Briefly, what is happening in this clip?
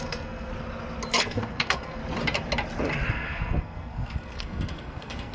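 Metal clanks and knocks from the steel rear-door latch and chain of a roll-off dumpster being unlatched and swung open, in two bursts.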